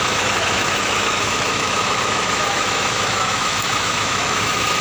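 Isuzu fire truck's engine idling steadily, with a steady high whine over the rumble.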